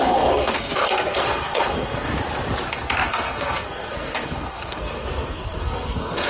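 Skateboard wheels rolling on concrete with a steady low rumble, broken by a few sharp clacks of boards striking the ground, the loudest about a half and one and a half seconds in.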